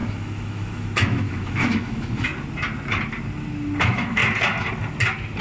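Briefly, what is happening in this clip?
Kobelco SK200 excavator's diesel engine running steadily as it digs and loads soil into a ten-wheel dump truck.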